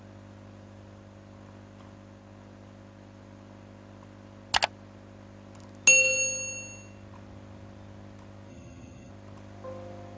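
A mouse double-click, then a computer's alert ding that rings out and fades over about a second; a fainter short tone follows near the end. A steady mains hum runs underneath.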